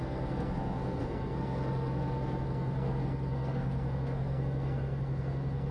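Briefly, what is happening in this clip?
Diesel railcar running along the line, heard from inside the passenger cabin: a steady engine drone mixed with wheel and rail noise.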